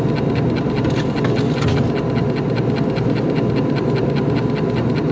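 Kitchen handling sounds as a refrigerator is opened and a cake on a plate is taken out: light clicks and rustling, with two sharper knocks about one and a half seconds in, over a steady low hum.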